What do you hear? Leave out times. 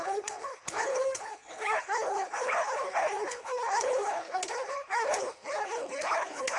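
A pack of bear hounds baying together at a tree, many voices overlapping without a break: the tree bark that signals they have the bear treed.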